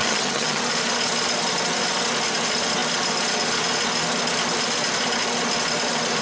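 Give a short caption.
12-inch Atlas/Craftsman lathe running steadily while its cutting tool feeds along aluminum bar stock, turning a 3-degree taper. The machine noise is an even drone with no breaks.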